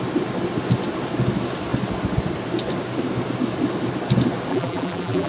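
A few faint computer mouse clicks, some in quick pairs, over a low steady hum.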